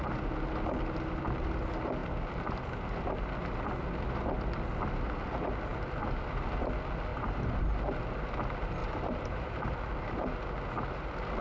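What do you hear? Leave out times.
Car driving on a wet road, heard from inside the cabin.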